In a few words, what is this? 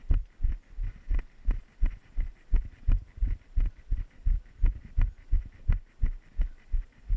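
footsteps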